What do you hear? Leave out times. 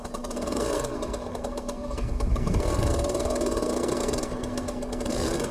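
Aprilia motorcycle engine running as the bike pulls away and rides slowly, its revs rising and falling several times.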